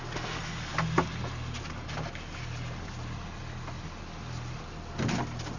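Small boat's outboard motor idling with a steady low hum. Over it come a few sharp knocks about a second in and a cluster of clatters near the end as rope and pot gear are handled and a pot goes over the side.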